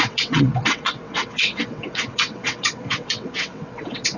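Chewing close to the microphone: a quick, irregular run of small mouth clicks, several a second.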